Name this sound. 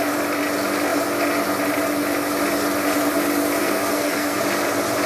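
wood lathe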